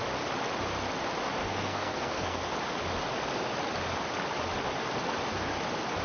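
River water rushing, a steady, loud hiss, with some uneven low rumble underneath.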